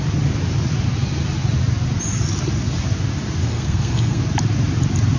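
Steady low outdoor rumble with a thin, steady high-pitched tone above it, and a few brief, faint high squeaks around the middle.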